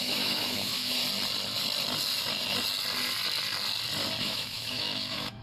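A 1 kW handheld laser welder working on steel gives a dense, crackling hiss as it throws sparks. The hiss cuts off suddenly near the end when the beam stops, and a low steady hum is left.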